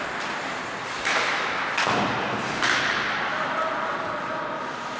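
Ice hockey play in a rink: three sharp knocks of puck and sticks, about a second in, at two seconds and just before three seconds, over a steady hiss.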